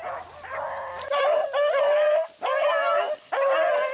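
A pack of rabbit-hunting dogs baying in full cry as they run a freshly jumped rabbit. Several voices overlap, grow louder about a second in, and pause briefly twice.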